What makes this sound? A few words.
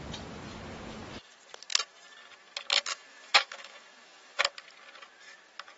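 steel tube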